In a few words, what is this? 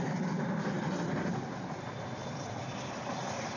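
steam locomotive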